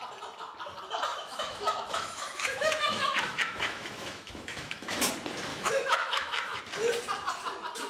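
Several men laughing hard together, with voices breaking in and a sharp smack about five seconds in.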